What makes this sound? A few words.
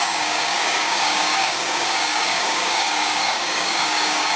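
hair dryer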